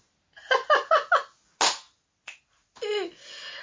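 A woman laughing in a few short bursts, then a single sharp snap or clap a little under two seconds in, and a brief falling vocal sound near the end.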